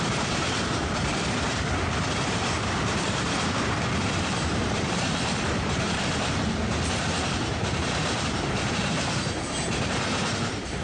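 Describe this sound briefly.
Freight cars of a fast-moving mixed freight train, mostly tank cars and hoppers, rolling past with steel wheels clacking in a steady rhythm over the rail joints and the diamond crossing.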